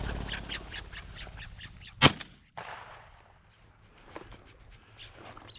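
A game bird flushing from dry grass with a burst of wing noise and a quick string of calls, then a single loud gunshot about two seconds in, fired over the young pointer as its introduction to the gun. Short bird chirps near the end.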